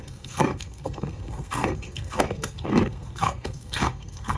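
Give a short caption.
Close-miked biting and chewing of a white block of food: a dense run of short crunches and mouth sounds.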